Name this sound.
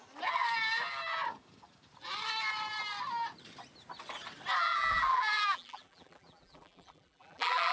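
goat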